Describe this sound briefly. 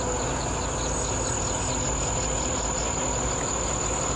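Insects calling in a continuous high-pitched drone, with a scatter of fainter, lower chirps running through it.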